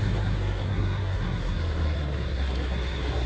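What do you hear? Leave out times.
A motor vehicle engine running at low speed.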